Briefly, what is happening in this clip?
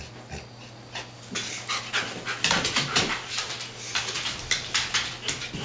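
Large shaggy dog panting hard and fast from exertion while wrestling, with a few short vocal sounds along the way. A steady low hum sits underneath.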